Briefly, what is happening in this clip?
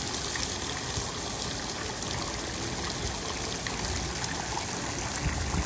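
Tiered fountain running steadily: water spilling from its upper basins and splashing into the pool below, an even, unbroken patter.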